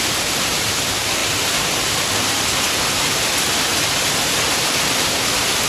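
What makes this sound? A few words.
rain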